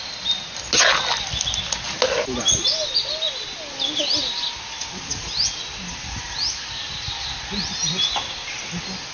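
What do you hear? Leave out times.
Small birds chirping, high and thin.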